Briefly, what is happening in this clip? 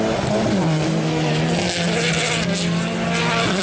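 Turbocharged four-cylinder rally car engines (Mitsubishi Lancer Evo, Skoda Fabia R5) revving hard as the cars slide round corners on ice. The engine note swings up and down with throttle and gear changes.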